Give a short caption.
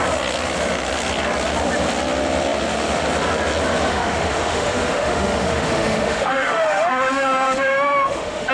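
Several autocross race cars racing together on a dirt circuit, their engines revving up and down as they accelerate, brake and shift, with the pitch rising and falling over and over.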